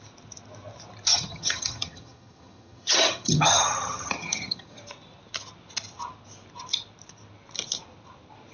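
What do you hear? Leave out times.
Ready-to-use wax strips being handled.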